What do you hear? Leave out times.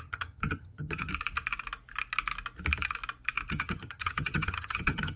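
Fast, continuous typing on a Lily58 Pro split keyboard with stock, unlubricated Blue Velvet tactile switches, DSA keycaps and a 3D-printed case, at about 100 words per minute.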